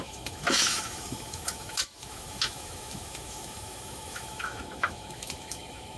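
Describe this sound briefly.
Campfire burning: wood crackling with scattered sharp pops over a steady low rustle of flame.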